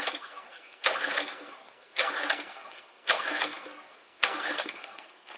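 Briggs & Stratton pressure-washer engine being pull-started on its recoil rope: six sharp pulls about a second apart, each a short burst of cranking that dies away. On the last pull, near the end, the engine catches and keeps going. It is a primed no-start engine that the owner suspects has a stopped-up carburetor.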